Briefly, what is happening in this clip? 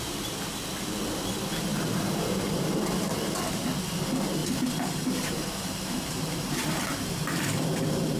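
Steady hiss of a fine water spray from a hose raining onto a wet patio.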